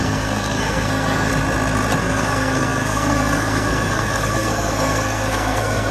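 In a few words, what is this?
excavator engine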